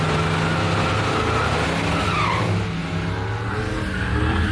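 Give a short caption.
Drag-racing cars under full throttle on the strip, engines rising and dropping in pitch as they run.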